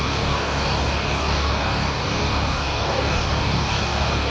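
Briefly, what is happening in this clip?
Steady background noise of an open ground: a constant low hum under a faint hiss.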